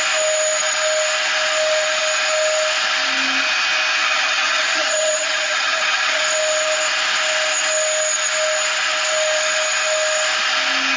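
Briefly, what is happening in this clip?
CNC router's 0.75 kW spindle running a 2 mm end mill through aluminium angle, a steady high whine over a constant rushing noise that does not let up.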